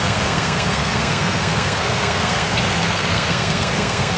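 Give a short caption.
Heavy thunderstorm rain pouring steadily and hissing, with scattered drops ticking on nearby surfaces.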